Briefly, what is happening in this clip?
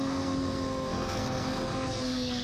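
Manual Ford EL Falcon's SOHC inline-six held at high revs at a nearly steady pitch through a long burnout, the rear tyre spinning and squealing on the bitumen.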